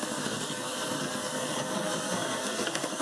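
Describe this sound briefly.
Electric hand mixer running at low speed, its twin beaters whisking a runny mix of cream, condensed milk and mango puree. A steady motor whir with a hum whose pitch wanders slightly.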